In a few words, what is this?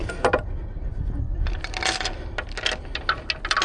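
chain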